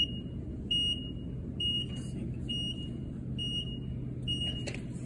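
Two-post vehicle lift lowering a car, its warning beeper giving a short high beep about once a second over a low steady hum. There is a sharp click about four and a half seconds in.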